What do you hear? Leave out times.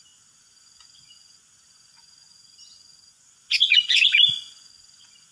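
Sooty-headed bulbuls calling in short bursts of chirps.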